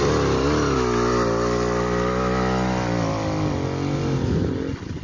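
80cc two-stroke motorized-bicycle kit engine running under throttle: its pitch rises at the start, holds fairly steady while sagging a little, then the sound drops away about five seconds in.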